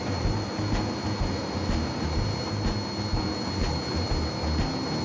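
Front-loading washing machine spinning on its spin cycle, its drum oversudsed with detergent foam that is being forced out of the machine. A steady running noise with a low rumble, a thin high whine held throughout, and a faint click about once a second.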